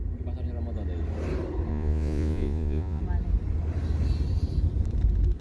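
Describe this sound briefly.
Steady low rumble of a car's engine and tyres heard from inside the cabin while driving along a road, with voices talking faintly over it.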